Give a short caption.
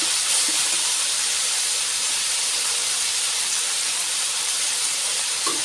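Chicken pieces sizzling in hot oil in a wok, with a steady hiss.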